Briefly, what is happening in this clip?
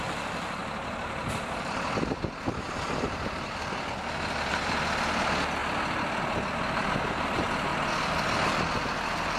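The Caterpillar 3116 6.6 L six-cylinder diesel engine of a 1997 GMC C8500 dump truck running steadily.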